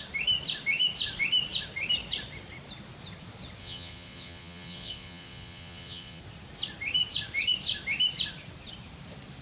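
A songbird singing: two bursts of quick, high chirping notes, the first starting just after the start and lasting about three seconds, the second about six and a half seconds in, over a faint steady outdoor background.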